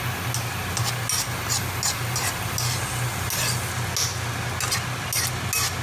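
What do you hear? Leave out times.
Metal spoon clinking and scraping against a nonstick pan while corned beef is stirred as it fries in oil: irregular sharp clicks over a steady low hum.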